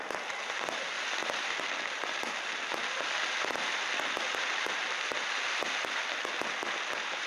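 Aerial firework shells bursting one after another, with dense crackling and many sharp pops.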